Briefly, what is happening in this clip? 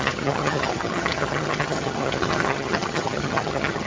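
Cola braising liquid boiling hard around beef ribs in a large wok over high heat: a steady bubbling full of small irregular pops.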